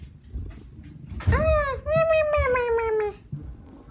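Domestic cat meowing twice close to the microphone: first a short meow that rises and falls, then a longer one that slowly drops in pitch. Low rubbing and handling noise from the camera against the cat's fur runs around the meows.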